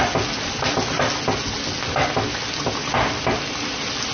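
Onions and beef burger patties sizzling in butter in a nonstick frying pan, while a slotted spatula stirs the onions, tapping and scraping against the pan in irregular clicks.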